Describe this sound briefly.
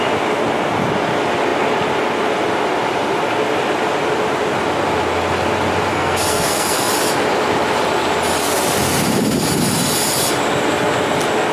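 All-electric transit bus driving around a loop and passing close by.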